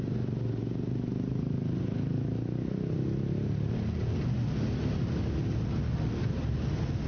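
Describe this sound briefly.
Many motorcycles and scooters running together: a steady low rumble of small engines.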